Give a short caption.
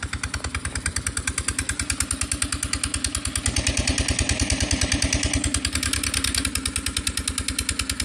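An engine running steadily at idle with an even, rapid firing beat.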